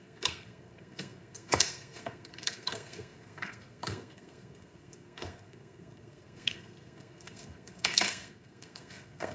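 Fingers poking, pressing and folding slime full of foam beads in a plastic tub: irregular crunchy crackles and pops, the loudest about one and a half seconds in and about seven and a half seconds in.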